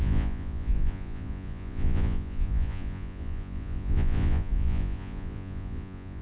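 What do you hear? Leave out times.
Cabin noise inside an intercity coach driving on wet roads: a steady low rumble of engine and tyres.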